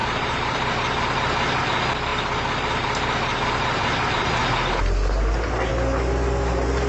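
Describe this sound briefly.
Steady engine-like running of heavy machinery, a low hum with a light clatter.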